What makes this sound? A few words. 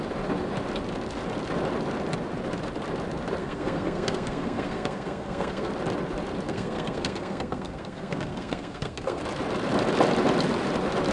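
rain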